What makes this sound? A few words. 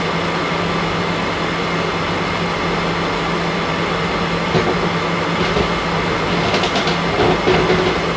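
electrical hum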